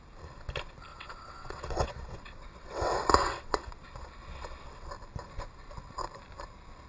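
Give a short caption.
Scrapes and knocks of a camera being handled, in irregular bursts.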